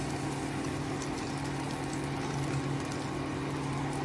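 Hot ghee tadka of fried garlic, dried red chillies and cumin sizzling with light crackles as it is poured onto cooked dal, over a steady low hum.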